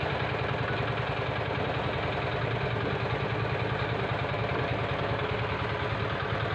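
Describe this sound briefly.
Isuzu Fuego's diesel engine idling steadily.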